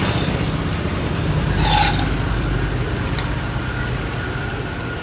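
Small metal parts of a motorcycle carburettor being handled during disassembly: a brief scrape about one and a half seconds in and a small click a second and a half later, over a faint low background rumble.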